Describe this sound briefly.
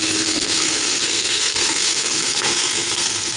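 Sliced onions sizzling in hot vegetable oil as a spatula stirs them around the pan.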